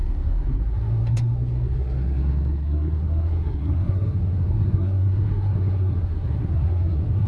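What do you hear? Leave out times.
Western Star dump truck's diesel engine idling steadily, heard from inside the cab.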